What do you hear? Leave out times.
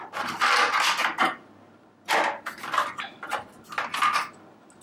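Black plastic UPS casing being pulled apart and handled on a desk: a run of hard plastic knocks and clatters.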